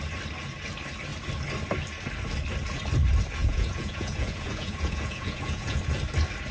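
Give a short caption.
Spring water pouring from a stone spout into a plastic bottle as it fills.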